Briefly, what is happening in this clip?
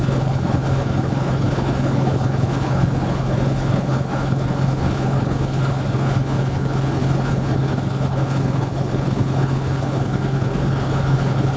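Grob G115E Tutor's four-cylinder Lycoming engine and three-blade propeller droning steadily in flight, heard from inside the cockpit, with a strong low hum.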